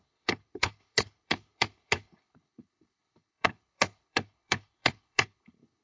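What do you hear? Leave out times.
Hatchet poll knocking on a wooden rib, driving it into place in a birch bark canoe.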